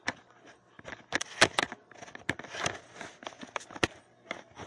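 Irregular sharp clicks, knocks and rubbing of a phone being handled and repositioned, fingers and hands bumping and brushing against it close to its microphone.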